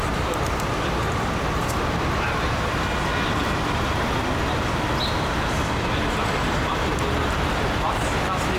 Sound from the Church of Saint Agnes at 10 AM in Midtown, Manhattan.